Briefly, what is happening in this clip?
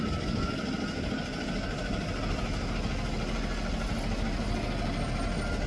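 School bus engine running steadily as the bus drives slowly through deep floodwater.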